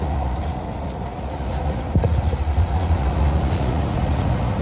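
Steady low rumble of engine and road noise heard inside the cabin of a moving vehicle, with a few short knocks about two seconds in.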